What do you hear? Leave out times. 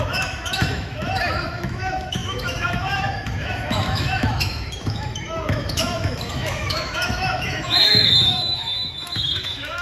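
Basketball bouncing on a hardwood gym floor during play, with players' and spectators' voices echoing through the large hall.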